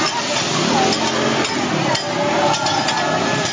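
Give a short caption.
Food sizzling on a hot flat-top steel griddle while a metal spatula scrapes and taps against the plate in quick, irregular clicks as the food is stir-fried, with voices in the background.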